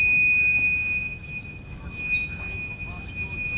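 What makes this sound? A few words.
freight train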